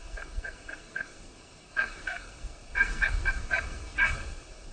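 Turkey yelping: runs of short, evenly spaced notes, about five a second, growing louder from about two and a half seconds in, with a low rumble underneath.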